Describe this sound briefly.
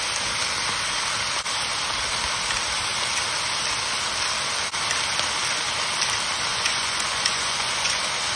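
Ground beef and diced onion sizzling steadily in a frying pan as their moisture cooks off.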